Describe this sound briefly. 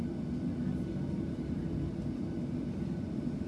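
Boeing 737-700's CFM56 jet engines running at low taxi power, heard from inside the cabin as a steady low rumble with a hum of several low tones.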